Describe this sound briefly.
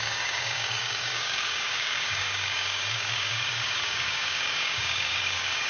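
Makita electric hedge trimmer, a Japanese-domestic 110 V, 320 W model with a 460 mm blade, running steadily at constant speed with its blades reciprocating.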